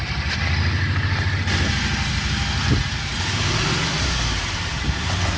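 Kawasaki Mule utility vehicle's engine running at a low, steady pace as it creeps forward at walking speed, with a couple of short clicks.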